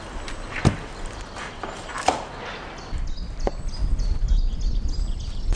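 A large knife cutting through frozen salmon steaks on a plastic-covered table, giving a few sharp knocks. From about halfway there is a louder low rumble lasting a couple of seconds.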